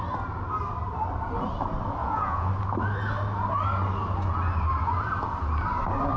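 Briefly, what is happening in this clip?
Indistinct voices of other people, children among them, talking and calling in the background.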